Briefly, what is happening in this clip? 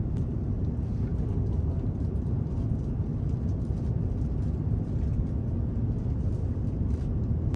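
Steady low rumble of an Airbus A330-900neo airliner heard from inside the cabin, holding an even level with no sudden changes.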